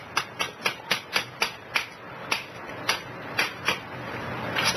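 Bump key in a pin-tumbler door lock being struck with a series of sharp taps, about four a second for the first two seconds and then slower and more spaced out: the lock-bumping technique that jars the pins so the lock can be turned open.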